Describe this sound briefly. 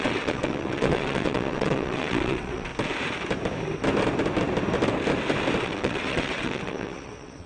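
Consumer 24-shot aerial fireworks cakes firing together: a dense, continuous run of overlapping shots, pops and bursts.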